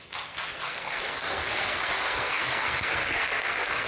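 Audience applauding: clapping that starts up just after the start and swells within a second to a steady ovation.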